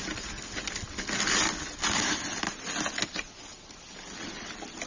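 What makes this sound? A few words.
plastic sack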